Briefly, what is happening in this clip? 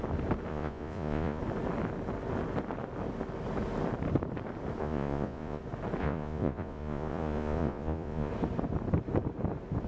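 Wind buffeting the microphone, with the steady hum of a river cargo ship's diesel engine underneath.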